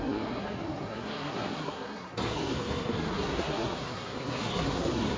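Ocean surf breaking and washing up the sand at the waterline: a steady rush of foaming water that swells about four and a half seconds in, with wind rumbling on the microphone.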